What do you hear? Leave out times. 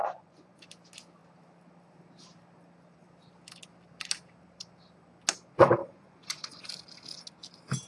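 Small metal clicks and taps as tweezers and fingers work an antique pocket watch case open.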